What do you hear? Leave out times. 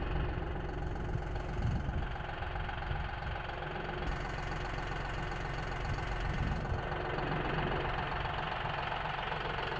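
John Deere 5075E tractor's diesel engine running steadily.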